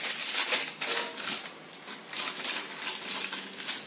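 Plastic packaging around a hard disk crinkling and crackling as it is handled and opened: a quick, irregular string of crackles.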